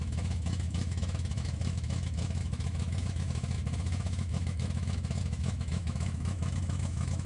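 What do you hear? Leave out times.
A drag-race pickup truck's engine idling loudly and steadily.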